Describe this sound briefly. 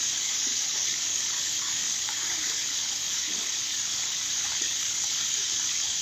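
Steady rush of water from a pool slide's water feed spilling into a swimming pool.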